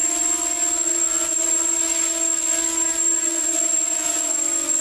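250-size racing quadcopter on 5x4.5-inch RPG 5045 propellers hovering, its motors and props giving a steady buzzing whine with a thin high whistle above it. The pitch sags slightly about four and a half seconds in as the throttle eases.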